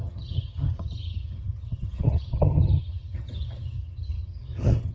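Horse moving on deep arena sand, with a few soft, low thuds about two to three seconds in and a short breathy rush near the end. Faint bird chirps are heard throughout.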